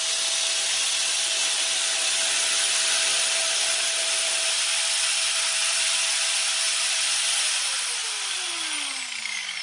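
A mains-powered electric motor, the meter's plugged-in test load, switched on and running at steady speed with a loud whirring hiss and one steady hum. About seven and a half seconds in it loses power and winds down, its pitch falling as it slows.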